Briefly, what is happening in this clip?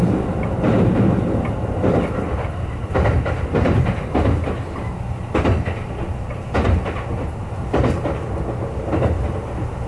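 Running sound of a Kintetsu 21000-series Urban Liner Plus electric express train at speed.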